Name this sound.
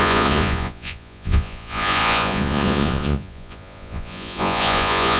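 paper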